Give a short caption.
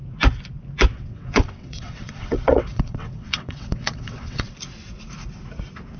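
Hand tools working wood: scattered sharp knocks.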